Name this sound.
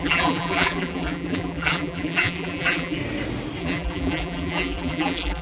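scissors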